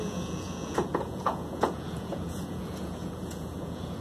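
Four light clicks and knocks in quick succession about a second in, from equipment being handled on a tabletop, over a steady low hum.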